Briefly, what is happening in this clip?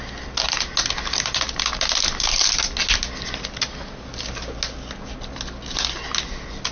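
Metallic foil wrapper being torn open and crinkled by hand.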